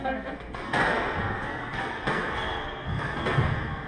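Squash ball hit by rackets and striking the court walls during a rally: three sharp cracks, about a second in, near the middle and near the end, each ringing on in the enclosed court.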